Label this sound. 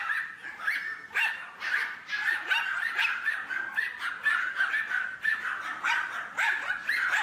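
dog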